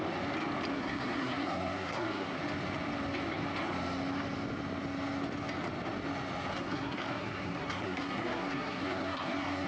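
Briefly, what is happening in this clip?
CAT 320D tracked excavator's six-cylinder diesel running under working load, its note rising and falling as the hydraulics drive the boom and bucket through mud.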